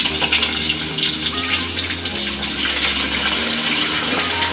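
Chicken pieces deep-frying in hot oil in a pot: a steady sizzle with small crackles and pops.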